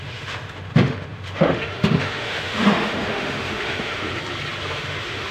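Harvested milkfish being handled and sorted by hand on a wet concrete floor: a few sharp knocks and wet slaps, the two loudest about a second and one and a half seconds in, then a steady hiss.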